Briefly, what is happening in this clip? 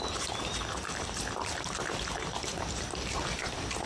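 Dog eating soupy food from a bowl close to the microphone.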